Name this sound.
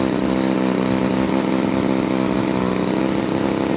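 model aircraft engine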